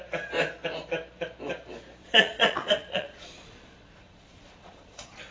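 Laughter: runs of short, evenly pulsed chuckles at the start and again about two seconds in, followed by quiet with a few light clicks near the end.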